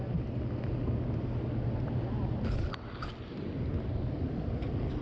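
Wind and rain noise on an open boat, buffeting the microphone, with a steady low hum underneath. A few sharp clicks come about two and a half seconds in.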